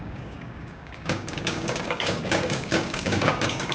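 Keys and the metal door of an apartment cluster mailbox clicking and rattling as it is unlocked and opened, a quick run of sharp metallic clicks starting about a second in.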